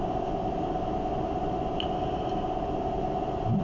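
Steady background hum and hiss with a constant tone in it, with one faint click about halfway through.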